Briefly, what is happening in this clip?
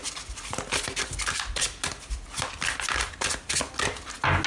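A deck of oracle cards shuffled by hand: a long run of quick, irregular clicks and rustles as the cards slide and slap together, with short pauses between bursts.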